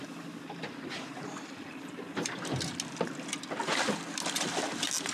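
Boat motor running steadily, with a few sharp knocks and a brief louder rush of noise near the end.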